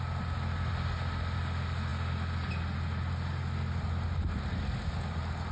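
Ford tractor engine running steadily as it powers a John Deere 410 round baler ejecting a finished bale, with a brief knock about four and a half seconds in.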